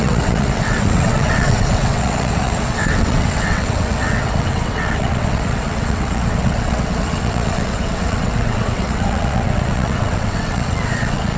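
Steady low drone of a boat's engine, heard from on board the moving boat.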